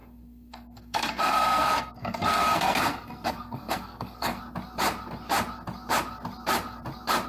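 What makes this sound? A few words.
printer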